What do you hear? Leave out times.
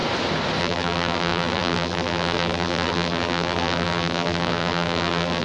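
Heavy rain pouring steadily onto a concrete yard and nearby roofs.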